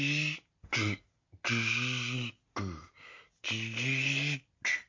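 A person's voice making three drawn-out, low-pitched cries, each about a second long, with short sharp vocal noises between them. It is a play voice for stuffed toys shouting as they are grabbed.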